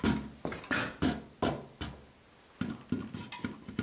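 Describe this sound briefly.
A run of irregular wooden and metal knocks and clunks as heavy wooden blocks and a floor jack are worked under a forklift.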